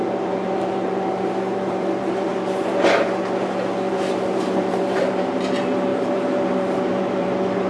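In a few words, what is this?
arc welder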